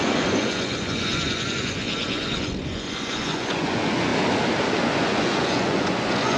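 Steady rushing noise of surf breaking on the beach, with wind blowing on the microphone.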